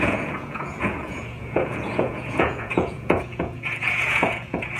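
A metal shovel scraping and scooping broken concrete rubble on pavement, with irregular sharp clinks and knocks that come more often in the second half. A low steady hum runs underneath.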